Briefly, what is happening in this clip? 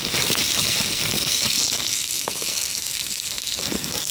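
Steady sizzling in a hot Stabilotherm Jägerpfanne iron pan, with a few short knocks and scrapes scattered through.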